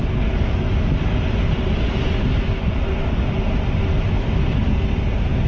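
Wind rushing over the microphone of a motorcycle riding at a steady speed, with the bike's engine humming steadily underneath.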